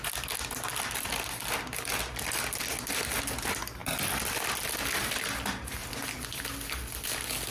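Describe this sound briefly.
Plastic packaging crinkling and rustling as a red plastic mailer bag is opened by hand and clear plastic wrapping is pulled off the contents.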